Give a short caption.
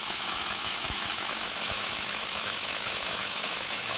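Parkside PAHE 20-Li A1 20 V cordless pole pruner running, its electric-driven chain cutting through tree branches. The sound is loud and steady.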